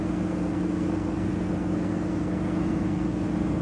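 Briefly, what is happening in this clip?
A loud, steady low hum with two pitches, holding unchanged in level and pitch throughout.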